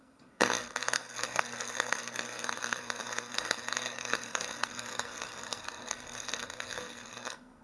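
Handheld fire scanner receiving a radio transmission with no clear words: loud static and hiss with a low hum under it. It cuts in abruptly about half a second in and cuts off suddenly about seven seconds later, as the squelch opens and closes.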